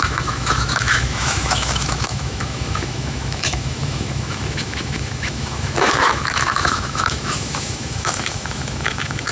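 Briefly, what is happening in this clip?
Handling noise from a rubber strawberry-shaped zipper pouch being opened and blue glitter flakes tipped out of it.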